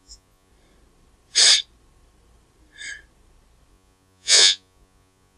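A person's short, sharp breaths close to the microphone: two strong puffs of breath about three seconds apart, with a fainter one between them.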